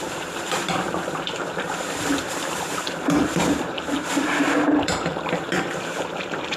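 Metal spoon stirring thick curry sauce in a stainless steel pot, clinking sharply against the pot several times.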